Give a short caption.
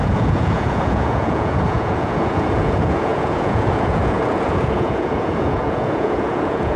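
British Rail Class 150 Sprinter diesel multiple unit running past at close range.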